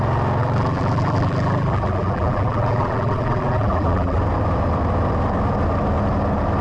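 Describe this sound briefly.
Harley-Davidson V-twin motorcycle engine under way, loud and continuous.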